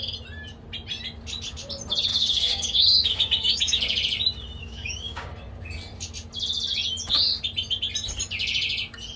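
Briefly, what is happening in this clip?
Caged finches chirping and singing in repeated high, quick trilled phrases, with a few soft knocks now and then.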